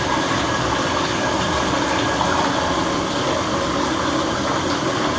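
Hot water running steadily from a bathtub spout into the tub.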